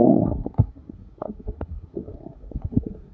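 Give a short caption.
Empty stomach growling and gurgling: a string of uneven rumbles of varying length, some swelling loud, with short crackling clicks in between.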